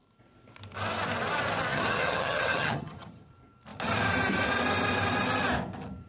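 Cordless drill-driver running in two runs of about two seconds each, driving screws to fasten a microwave oven's sheet-metal case back on; a steady motor whine.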